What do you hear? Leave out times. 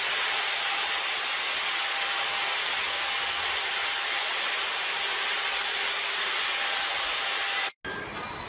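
Plastic tile-levelling clips being snapped off between porcelain floor tiles by kicks of a work boot.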